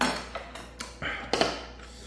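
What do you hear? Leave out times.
Eating utensils clinking and knocking against a ramen pot or bowl.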